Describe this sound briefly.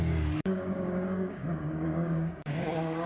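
Race car engines running and revving in several short edited clips joined by abrupt cuts; the engine pitch holds steady in some clips and rises and falls in others.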